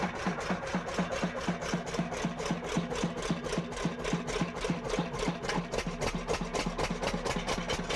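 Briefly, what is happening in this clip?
Old 10-horsepower stationary engine, dated 1975, running steadily with a fast, even firing beat.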